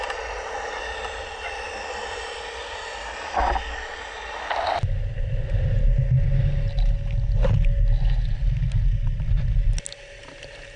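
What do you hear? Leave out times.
Steady, muffled water noise picked up by a camera under the canal's surface.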